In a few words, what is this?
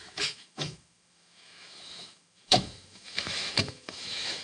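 clicks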